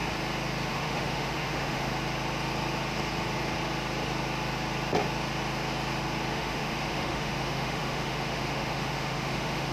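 Steady background hum, with one sharp click about halfway through.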